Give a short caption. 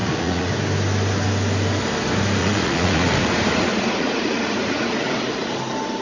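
Leadwell LT25 CNC lathe running with its spindle turning a metal workpiece.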